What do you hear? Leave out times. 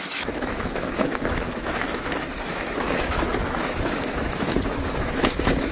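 Mountain bike ridden on a dry dirt and gravel trail, heard from a handlebar-mounted camera: steady tyre crunch on loose ground with a constant clatter of small knocks and rattles from the bike, over a low rumble.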